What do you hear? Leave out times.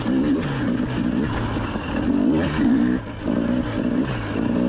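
Rally car engine running hard at stage speed, its pitch rising and falling with the throttle and gear changes.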